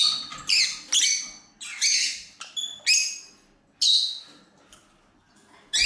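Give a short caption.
Peach-faced lovebirds chirping and squawking: short, high-pitched calls in quick runs.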